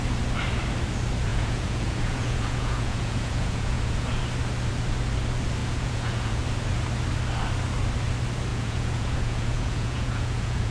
Soundscapes > Nature
BIRDTrop-Zh6 Three macaws communicating with each other, birds, people, walla, distant traffic, cicadas, INPA, park, near indigenous souvenir store FILI URPRU
Pássaros. Três araras se comunicando, pássaros, pessoas passando, vozerio, trânsito distante, cigarras, INPA (Instituto Nacional de Pesquisa da Amazônia), próximo à loja de itens indígenas. Gravado no INPA, Manaus, Amazonas, Amazônia, Brasil. Gravação parte da Sonoteca Uirapuru. Em stereo, gravado com Zoom H6. // Sonoteca Uirapuru Ao utilizar o arquivo, fazer referência à Sonoteca Uirapuru Autora: Beatriz Filizola Ano: 2025 Apoio: UFF, CNPq. -- Birds. Three macaws communicating with each other, birds, people pass by, walla, distant traffic, cicadas, INPA, park, near indigenous souvenir store. Recorded at INPA, Manaus, Amazonas, Amazônia, Brazil. This recording is part of Sonoteca Uirapuru. Stereo, recorded with the Zoom H6. // Sonoteca Uirapuru When using this file, make sure to reference Sonoteca Uirapuru Author: Beatriz Filizola Year: 2025 This project is supported by UFF and CNPq.
amazonia, nature, macaws, park, amazon, ambience, birds, forest, field-recording, araras